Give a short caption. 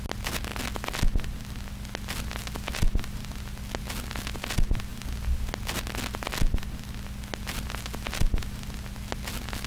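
Static crackle with scattered sharp pops over a steady electrical hum.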